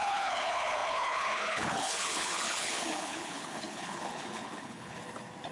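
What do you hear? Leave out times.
Car tyres squealing in a skid, the squeal wavering up and down in pitch.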